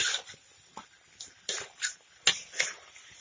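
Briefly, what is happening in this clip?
Spatula scraping and knocking against a wok as chicken in thick spice paste is stirred: short, irregular scrapes, faint, over a low hiss.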